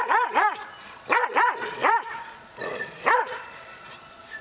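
A dog barking in short bursts while the dogs wrestle in play: three quick barks, three more about a second later, then a single bark a little past the middle.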